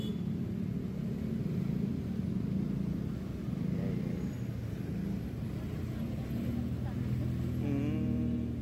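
Motorcycle engine running steadily with road and traffic noise while riding through slow city traffic, a constant low hum that shifts slightly in pitch.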